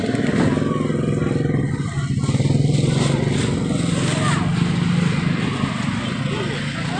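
Motorcycle engine running close by, a steady low hum that grows louder about halfway through and eases off near the end, with voices in the background.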